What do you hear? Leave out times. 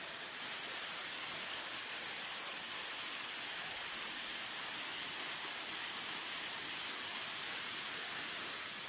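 Waterfall pouring down a rock face into a shallow pool: a steady rushing hiss of falling water.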